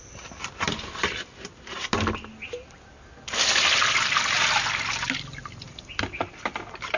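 A few knocks and taps as pork belly is handled in a plastic colander. Then water runs into the colander, starting suddenly, for about two seconds. After that come wet splashing and squelching as hands rub and rinse the meat in the water.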